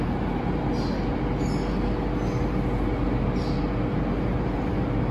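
Steady background hum and hiss with a faint constant tone, unchanging throughout.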